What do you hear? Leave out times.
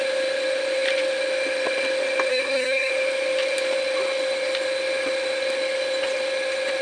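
A steady hum with one clear mid-pitched tone, with a few faint clicks.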